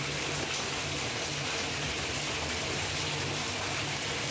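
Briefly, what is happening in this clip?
Rain falling steadily and hard, with water running off the edge of a tiled roof.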